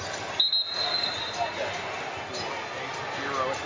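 Busy wrestling-arena ambience, with voices calling out around the hall. About half a second in, a referee's whistle blows one steady high note for about a second.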